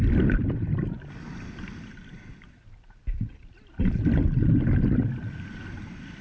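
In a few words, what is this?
water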